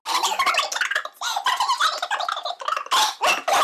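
Two women laughing loudly and helplessly, in uneven fits that break off and start again.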